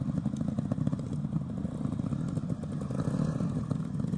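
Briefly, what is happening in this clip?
Trials motorcycle engines running at low revs as the bikes pick their way over rough ground.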